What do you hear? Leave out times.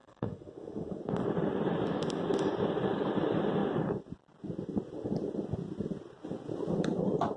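Crackling, rustling noise of close handling.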